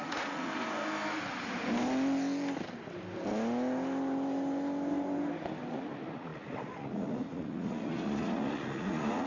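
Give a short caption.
BMW E36 3 Series saloon's engine revving hard as the car is driven sideways around a dirt track, its note repeatedly climbing and falling with throttle and gear changes.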